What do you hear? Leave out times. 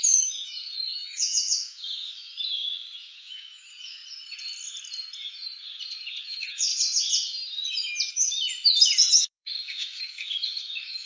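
A dense chorus of small birds chirping and trilling at once: many short, high calls overlap throughout, rising and falling in loudness.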